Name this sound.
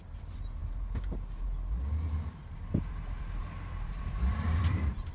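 roller chain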